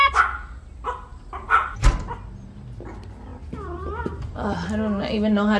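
A dog barking in quick high-pitched yaps at the start, then a few single yips and a sharp click, before a person starts talking about four and a half seconds in.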